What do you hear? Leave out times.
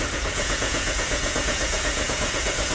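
The starter motor cranks the 2.7 litre V6 of a 2008 Suzuki Grand Vitara without it starting, in an even pulsing rhythm, for a relative compression test.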